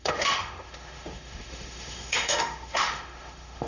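Metal legs of a clay-target trap frame being dropped into their tube sockets: a few metallic clanks and clinks, about half a second in, around two and a half seconds, and again at three seconds.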